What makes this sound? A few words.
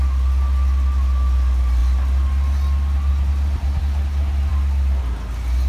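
truck engine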